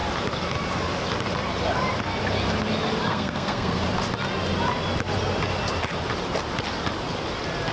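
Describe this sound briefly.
A basketball bouncing on an outdoor asphalt court during play, irregular sharp knocks over steady outdoor city noise, with voices in the background.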